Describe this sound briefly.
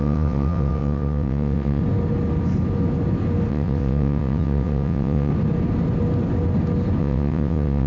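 Airbus A320 cabin noise at a window seat on final approach with flaps extended: a steady low roar of engines and airflow.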